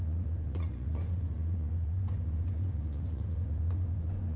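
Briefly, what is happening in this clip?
Diesel train engine running with a steady low drone, and a few light clicks now and then.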